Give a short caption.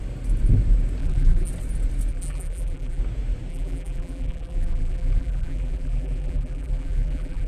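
Car driving slowly along an unpaved road, heard from inside: a steady low engine and road rumble with faint scattered clicks and rattles.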